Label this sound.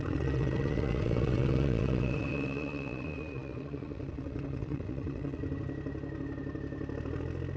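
engine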